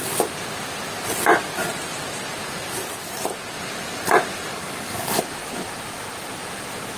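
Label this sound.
kitchen utensils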